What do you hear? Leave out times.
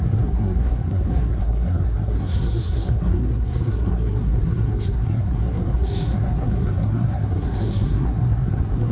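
Cabin noise inside a moving passenger van: a steady low rumble of road and engine, with a faint engine hum that slowly rises in pitch as the van gathers speed.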